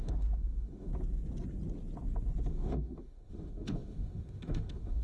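Low wind rumble on the microphone and water against a kayak hull, with scattered knocks and rattles as a landing net holding a sturgeon is swung up and aboard the kayak.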